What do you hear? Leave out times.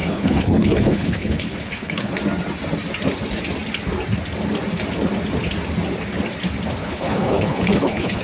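Heavy thunderstorm rain falling steadily, with rolls of thunder swelling up several times.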